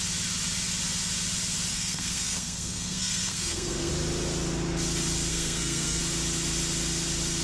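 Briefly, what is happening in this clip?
VEVOR Cut 50 plasma cutter cutting steel: a loud, steady hiss from the torch with a low hum underneath.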